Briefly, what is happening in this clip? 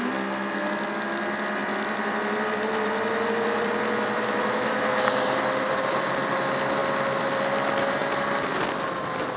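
Ski-Doo Renegade 1200 four-stroke triple snowmobile engine winding down and idling.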